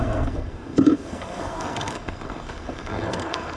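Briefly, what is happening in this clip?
Wind rumbling on the microphone.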